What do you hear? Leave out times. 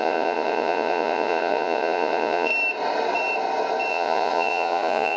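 Tamiya Scania R620 RC truck's MFC-03 sound unit playing a simulated truck diesel running steadily through its small speaker.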